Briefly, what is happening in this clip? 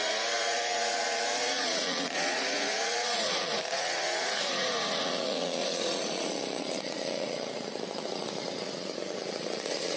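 Two-stroke chainsaw ripping a sengon log lengthwise, the engine held at high revs under load.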